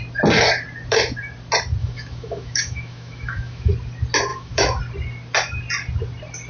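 Kitchen utensils clicking and knocking at the stove, about a dozen sharp light taps at irregular intervals, over a low steady hum.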